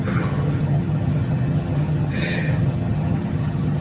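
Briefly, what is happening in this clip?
A steady low mechanical hum runs throughout.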